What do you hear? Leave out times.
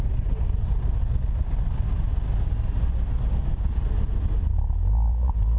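Citroën DS3 exhaust with its intermediate (centre) muffler removed, heard at the tailpipe while driving.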